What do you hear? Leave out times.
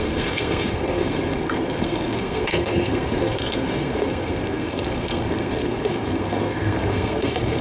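A metal ladle clinking against a glass bowl and pot as clear agar jelly liquid is ladled over fruit, with a faint pouring hiss.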